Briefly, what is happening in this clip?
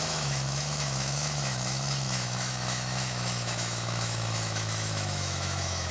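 Modified vintage pulling tractor's diesel engine at full throttle hauling the pulling sled.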